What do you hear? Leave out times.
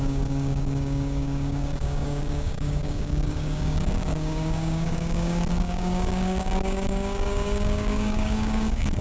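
In-car sound of a 1967 Datsun 2000 roadster's 2.0-litre four-cylinder engine at racing speed.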